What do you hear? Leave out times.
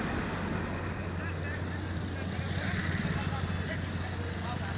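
A vehicle engine idling steadily, a low hum throughout.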